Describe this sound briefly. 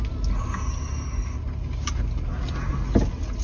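Low, steady rumble of a car's engine and road noise heard inside the cabin as it drives slowly, with a few small clicks and taps.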